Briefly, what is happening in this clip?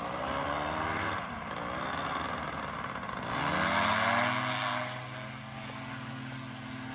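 Paramotor engines and propellers throttling up to full power for foot-launched take-offs.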